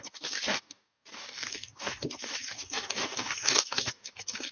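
Clear plastic bag of yarn skeins crinkling and crackling as hands turn it over and feel along its edges for an opening, with a brief pause about a second in.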